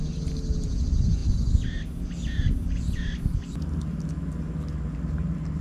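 Maltese dog biting, tearing and chewing a grass stalk over a low rumble of wind on the microphone. Three short high calls sound about two seconds in.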